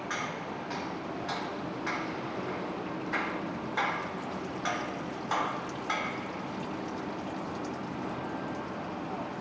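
Steady rush of water spilling over the pool's overflow edge into the perimeter gutter. Footsteps on paving tiles click at a walking pace for the first six seconds or so, then stop.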